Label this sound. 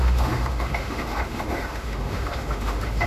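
water wheel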